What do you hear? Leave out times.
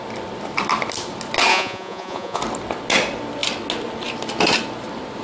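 Small plastic and metal parts and tools being handled on a tabletop while working on a micro RC helicopter's servos: scattered light clicks and taps.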